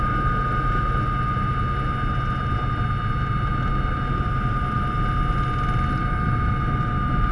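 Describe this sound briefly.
Sikorsky S-76 helicopter heard from inside the cockpit during landing: the twin turbine engines whine steadily over the constant low rotor rumble.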